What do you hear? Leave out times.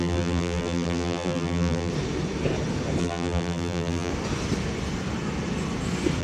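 Airport rail link electric train pulling out and running along the tracks: a steady rumble of wheels on rail.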